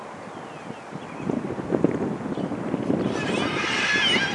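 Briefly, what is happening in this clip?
Wind buffeting the microphone in uneven gusts.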